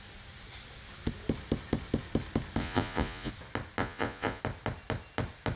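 Hammer tapping a decorative nail head through a pre-spaced hole in nailhead trim into an upholstered chair. A quick, even run of taps, about four to five a second, starts about a second in and pauses briefly a little past the middle.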